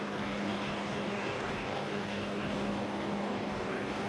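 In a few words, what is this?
engine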